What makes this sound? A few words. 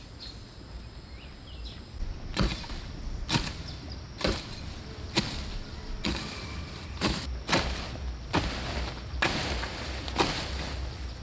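hoe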